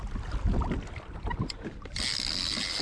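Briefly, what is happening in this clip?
Wind and water noise around a fishing kayak at sea, a steady low rumble, broken by four short hissing bursts.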